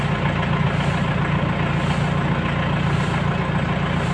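An engine idling steadily, a low even drone with a fast regular pulse.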